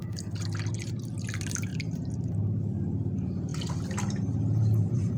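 Water poured from a plastic cup into a nonstick pan of sugar, splashing and trickling, with splashes about a half, one and a half and three and a half seconds in. A steady low hum runs underneath.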